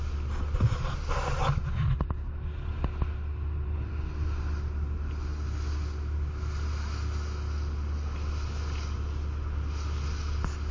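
Fishing boat's engine running steadily at cruising speed, a constant low hum, with water rushing along the hull and wind on the microphone. A few light knocks come in the first few seconds.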